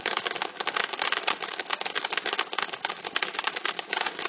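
Ground fountain firework spraying sparks, giving off a dense, rapid crackle of many small pops.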